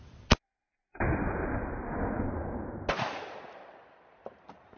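ATI Omni AR-410 semi-automatic .410 shotgun firing birdshot: a sharp report about half a second in, then a loud, muffled, drawn-out boom, and a second sharp shot about three seconds in that rings out and fades over about a second and a half.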